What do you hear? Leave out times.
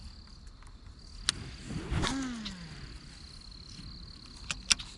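Steady high-pitched insect chorus with a few short frog calls.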